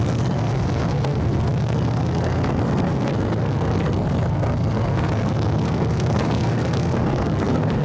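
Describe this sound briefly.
Motorcycle engine running steadily at cruising speed, loud, with wind rushing over the microphone on the moving bike.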